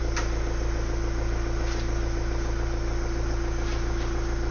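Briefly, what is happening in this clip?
Kia Venga's engine idling steadily, heard from inside the cabin as a low, even hum, with a few faint clicks.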